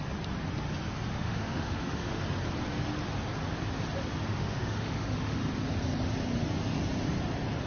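Steady rumble of road traffic noise, with no distinct events.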